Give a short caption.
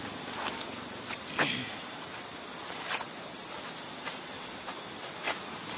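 Steady high-pitched drone of insects, crickets or cicadas.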